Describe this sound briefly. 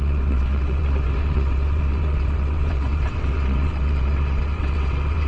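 Steady engine and road drone heard inside a Chenglong truck's cab while it cruises on a highway.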